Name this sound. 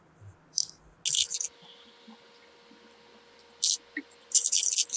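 candy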